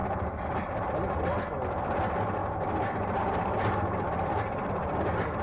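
Arrow hypercoaster lift hill: the chain drive and anti-rollback ratchet clattering steadily as the train is hauled up the climb.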